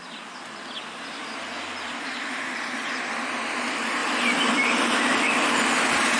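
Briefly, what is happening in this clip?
Small birds chirping, with a couple of sharp clicks.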